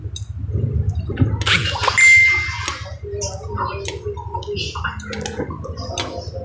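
Tableware clinking: one sharp clink about one and a half seconds in that rings briefly and dies away, then small scattered clicks and scrapes of a spoon against a plate, over a steady low hum.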